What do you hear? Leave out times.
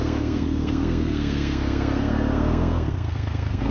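ATV engine heard from on board while riding, its pitch rising and falling as the throttle is worked.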